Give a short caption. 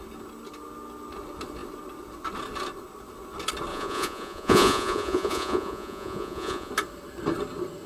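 Tram running, heard inside the driver's cab: a steady rumble with scattered clicks.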